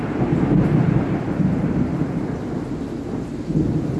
Sound effects > Natural elements and explosions
THUN-Samsung Galaxy Smartphone, CU Thunder Crash, Loud, Distant Rain Nicholas Judy TDC
A loud thunder crash and distant rain.
Phone-recording, rain, loud, crash, lightning, thunder, rumble, distant